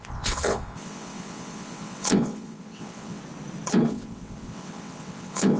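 Three sharp hits about a second and a half apart, each with a short low ring, as air rifle slugs strike the target's lead-lined pellet trap; a few quicker clicks come at the very start.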